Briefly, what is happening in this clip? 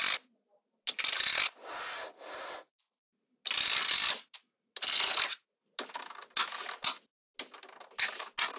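Small neodymium magnet balls rattling and clicking as strips and sheets of them are peeled off a mat and snapped back into place.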